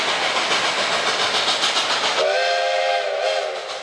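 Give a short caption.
Eureka and Palisade No. 4, an 1875 wood-burning 4-4-0 steam locomotive, passing close with its coaches: exhaust chuffing and regular clicks of the wheels over rail joints.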